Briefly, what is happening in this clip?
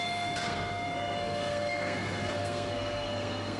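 Lift arrival chime: a click.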